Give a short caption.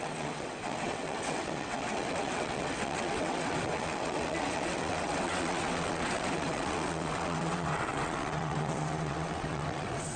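Passenger coaches of a train running fast along the platform.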